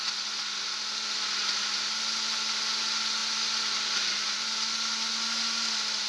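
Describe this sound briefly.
Walita Roma 325 W blender: a few knocks and clicks.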